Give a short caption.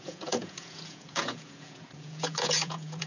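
Workshop assembly sounds: scattered knocks and clicks from chipboard panels and a quick-release bar clamp being handled, with several short louder rattling bursts.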